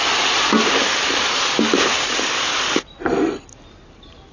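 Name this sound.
frying food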